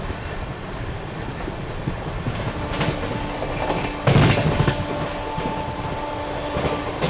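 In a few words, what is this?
train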